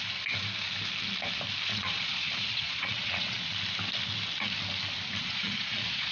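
Small hollowed-out potatoes sizzling in ghee, butter and garlic in a nonstick frying pan while being stirred with a wooden spoon: a steady frying hiss with light knocks of spoon and potatoes against the pan about once a second.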